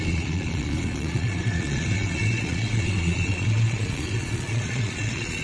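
DB Class 218 diesel-hydraulic locomotive with its MTU 12V 956 TB 11 V12 engine working under load as it pulls an Intercity train away, heard as a steady low drone at a distance while the coaches roll past. It eases slightly near the end.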